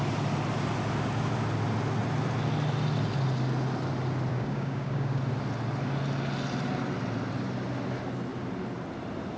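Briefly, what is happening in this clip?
Diesel bus engine pulling away and driving down the street, over general traffic noise.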